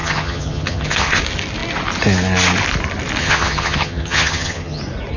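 Footsteps through dry grass and loose stone rubble, irregular steps and rustling, with a short low hum from a voice about two seconds in.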